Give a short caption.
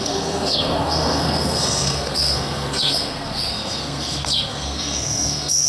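Small birds chirping repeatedly outdoors, many short falling chirps.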